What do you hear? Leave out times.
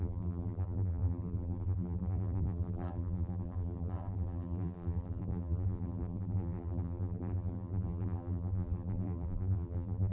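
Wind buffeting the microphone of a camera mounted on the roof of a moving car: a loud, steady low rumble of air rushing past, with a few faint ticks.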